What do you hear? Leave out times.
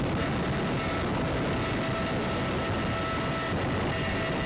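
CH-53E Super Stallion helicopter heard from inside the cabin at an open hatch while hovering: its three turbine engines and rotor make a loud, steady rushing noise with a steady whine over it.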